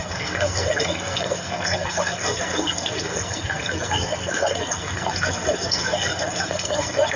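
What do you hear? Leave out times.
A thin stream of water from a hose trickling and splashing into a small pond, a steady run of small irregular drips and splashes, with a faint steady low hum underneath.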